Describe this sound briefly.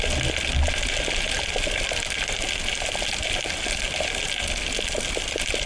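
Underwater ambience picked up by a camera submerged on a reef.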